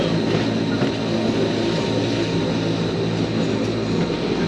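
Rigi rack railway train climbing steadily, with the steady hum and rumble of its electric drive and running gear and a faint high whine over it.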